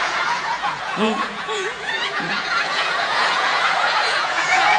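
Audience laughing, a steady wash of many people's laughter with scattered chuckles standing out from it.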